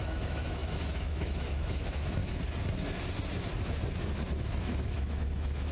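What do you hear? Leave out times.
Norfolk Southern freight train passing close by.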